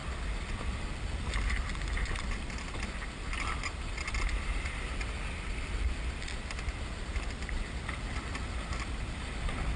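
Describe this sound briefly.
Water lapping against the hull of a small inflatable boat, with wind rumbling on the microphone and a few faint ticks.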